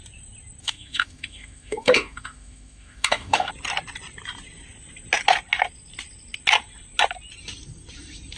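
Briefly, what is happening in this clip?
Irregular sharp clicks and knocks of hard objects, about a dozen, over a faint steady high-pitched tone.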